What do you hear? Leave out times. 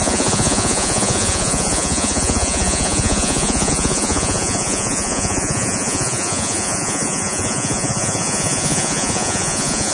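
Helicopter running on the ground with its rotor turning: a steady, loud whir and rapid blade chop.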